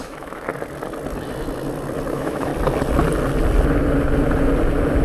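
Fat bike setting off along a track, with rumbling tyre and wind noise building steadily louder and a steady hum joining about four seconds in.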